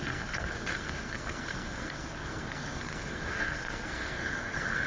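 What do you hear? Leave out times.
Bicycle riding noise on a lane: a steady hiss of tyres and air.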